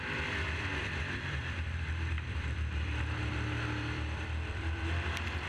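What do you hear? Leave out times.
Onboard sound of a modified oval race car's engine running hard at race pace, with heavy wind and chassis noise.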